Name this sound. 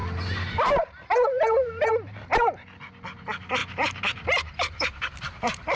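dog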